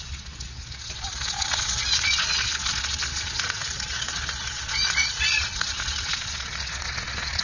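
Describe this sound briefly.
Whole fish sizzling on a hot grill over a wood fire, a steady hiss that swells and fades, with fine crackling from the fire. Short bursts of high bird chirps come through a few times.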